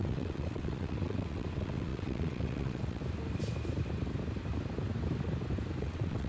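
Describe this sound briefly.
Fan running with a steady low rumble.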